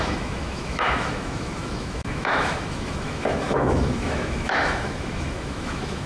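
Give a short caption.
Kitchen knife slicing carrots into strips on a wooden cutting board.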